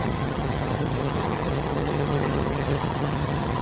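Freight train's covered hopper cars rolling past: a steady rumble and clatter of steel wheels on rail.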